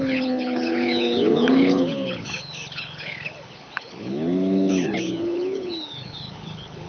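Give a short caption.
Spotted hyenas lowing and groaning as a group while closing in on a lion: long held low calls.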